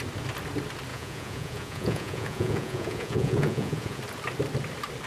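Heavy rain falling steadily, with scattered drops ticking close by, as a low thunder rumble builds about one and a half seconds in and is loudest around the middle before easing.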